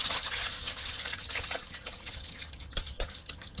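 Foil cheese wrapper crinkling steadily as it is folded up by hand, with a few sharper crackles near the end.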